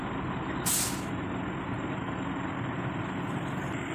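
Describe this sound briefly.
Heavy truck diesel engine running steadily at idle.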